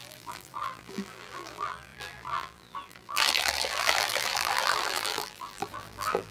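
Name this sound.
pouring water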